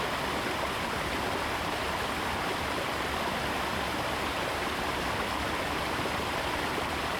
猴龍溪, 五城村, Yuchi Township - Stream sound
Stream sound, Bird sounds
Zoom H2n MS+XY
Nantou County, Yuchi Township, 華龍巷41-2號, May 2016